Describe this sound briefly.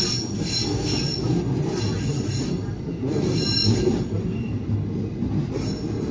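Berner Oberland Bahn train running, its wheels squealing in high, shrill tones over the steady rumble of wheels on rails.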